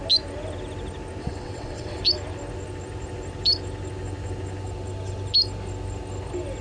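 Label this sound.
bird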